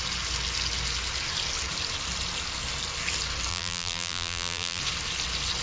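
A bathroom faucet running in a steady stream that splashes into the sink, with a razor cartridge held under it to wet it.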